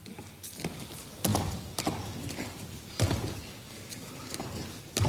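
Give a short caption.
Feet landing on a stage floor as a performer jumps and hops: about eight irregular heavy thuds.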